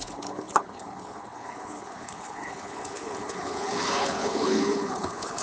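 A single metal clink, then light handling noise from a steel seat bracket and its wiring, with a passing car swelling up and fading around four seconds in.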